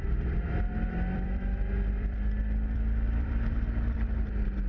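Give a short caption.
A Caterham Roadsport race car's Ford Sigma four-cylinder engine running hard, heard from on board in the open cockpit. Its pitch climbs through the gears and drops away several times as the driver shifts and brakes for corners.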